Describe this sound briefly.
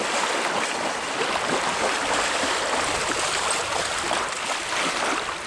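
Small waves lapping and washing steadily onto a sandy lakeshore, with a dog wading and splashing in the shallows.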